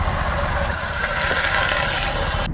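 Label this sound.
frying food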